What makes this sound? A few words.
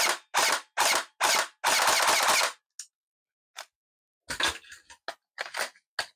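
gel blaster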